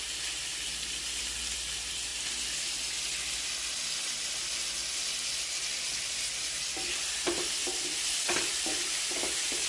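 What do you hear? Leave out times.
Chopped tomatoes, shallots and green chillies sizzling in hot oil in a nonstick frying pan.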